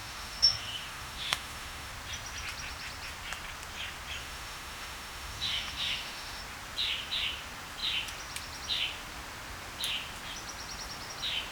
Hong Kong Trail Section, The Peak, Hong Kong - H012 Distance Post
The twelfth distance post in HK Trail, located at the east-northeast side of Pokfulam Reservoir. You can listen to a great number of kinds of birds and a light shower.
港島徑第十二個標距柱，位於薄扶林水塘的東北偏東。你可以聽到豐富的雀鳥種類和微微細雨的聲音。
#Bird, #Plane, #Dog, #Bark, #Crow, #Rain
香港 Hong Kong, China 中国